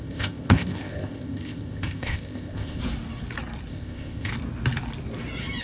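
Metal fork stirring and lifting wet instant noodles in a plastic bowl, with scattered light clicks of the fork against the bowl over a low steady hum.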